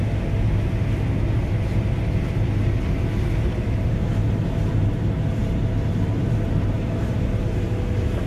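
John Deere combine harvester running steadily under load while cutting and threshing wheat, heard inside the cab: a constant low drone of the engine and threshing machinery with a faint steady whine above it.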